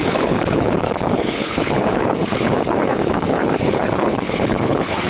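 Truck driving along a rough dirt road, heard from its open cargo bed: a loud, steady rumble of engine, tyres and rushing air, broken by many small jolts and rattles.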